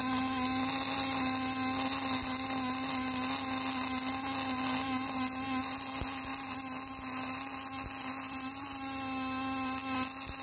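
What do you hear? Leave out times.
MIG welding arc burning steadily as a bead is laid around a steel ring on thick steel plate: a continuous buzzing hiss over a steady hum.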